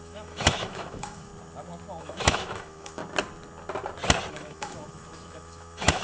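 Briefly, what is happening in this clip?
Table-tennis rally against a ball-feeding robot.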